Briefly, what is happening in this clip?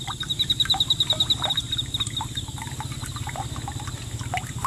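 Small solar fountain pump's water jet splashing back onto the pond surface, a steady patter of falling drops.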